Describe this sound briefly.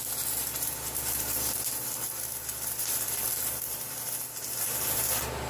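Electric arc welding of a steel pipe sleeve onto a tractor grader blade's frame.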